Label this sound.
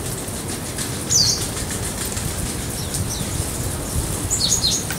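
bird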